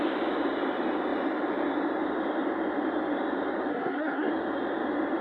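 Steady road noise of a moving vehicle: an even noise with no distinct events.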